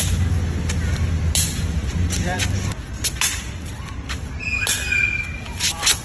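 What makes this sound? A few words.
shuttlecock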